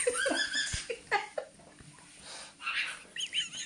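A person laughing in several short, high-pitched spells of giggling with brief pauses between them.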